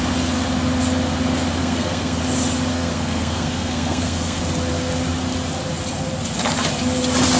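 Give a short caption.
Case CX220C crawler excavator's diesel engine running steadily as it digs and loads soil, with a few brief louder bursts of noise while it works.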